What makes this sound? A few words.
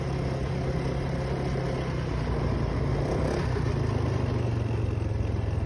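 ATV engine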